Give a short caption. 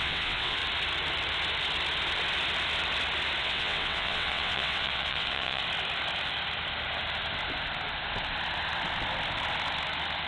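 The twin pusher engines of a Lockwood AirCam amphibian running steadily as it taxis on its float wheels.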